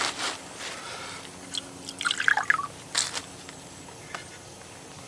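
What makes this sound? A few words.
pouring water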